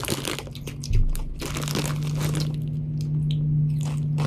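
Plastic chip bag crinkling as a hand rummages inside for crinkle-cut potato chips, with crunching near the end as a chip is bitten. A steady low hum runs underneath.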